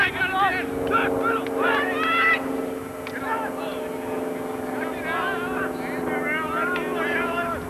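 Several voices shouting and calling out across the field during a lacrosse game, with a steady low hum underneath.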